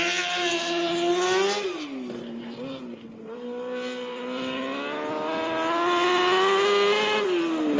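Micro sprint car engine running hard around a dirt oval: the revs climb, drop sharply about one and a half seconds in as it lifts off, then build steadily again and grow louder as the car comes near, easing off again right at the end.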